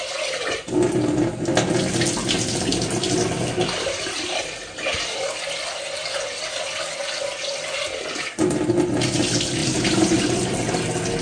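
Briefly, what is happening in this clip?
Kitchen tap running into a saucepan of rice held under it over a stainless steel sink, rinsing the starch off the rice.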